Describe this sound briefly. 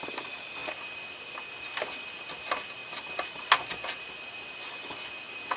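Hand screwdriver driving a small screw into a plastic model-car interior panel: scattered, irregular light clicks and ticks of the tool turning and the parts being handled.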